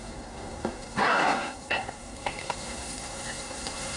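Frying pan with a freshly cooked omelette, faintly sizzling as it is moved off the gas range and tipped to slide the omelette onto a plate. About a second in comes a short loud scraping rush, followed by a sharp click and a few light knocks of the pan.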